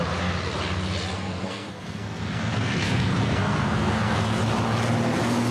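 Racing trucks' diesel engines running hard past the circuit as a steady, loud drone. The sound dips briefly about one and a half seconds in, then builds again.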